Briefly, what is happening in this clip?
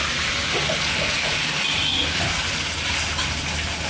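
Glass noodles and vegetables sizzling steadily in a hot wok as they are stir-fried with a metal spatula.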